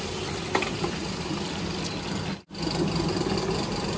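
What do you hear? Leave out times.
Motorized potato-chip slicing machine running with a steady hum as it drops slices into a wok of hot oil, over the hiss of the oil sizzling.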